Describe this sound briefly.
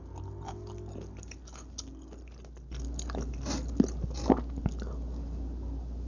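Close-miked chewing and biting of cheesy pizza: wet mouth sounds with many sharp clicks.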